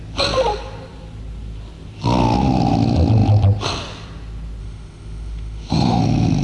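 A man snoring in a performed, comic way: a short snort about half a second in, then long snores every three to four seconds. In each long snore the pitch slides downward.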